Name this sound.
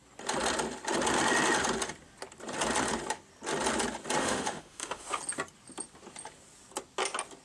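sewing machine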